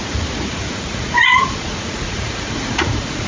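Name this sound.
cat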